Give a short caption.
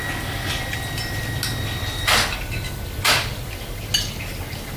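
Forks and spoons clicking against bowls while noodles and broth are slurped from them, with a steady low hum underneath.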